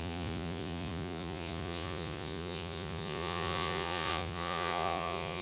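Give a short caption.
Steady, high-pitched chorus of insects droning without a break, over a low steady hum.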